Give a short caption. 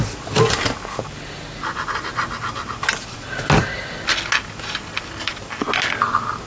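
Light crafting handling sounds: bamboo skewer pieces and a greyboard model tapping and scraping on a cutting mat while a hot glue gun is used, a scatter of sharp clicks and taps with short scratchy stretches.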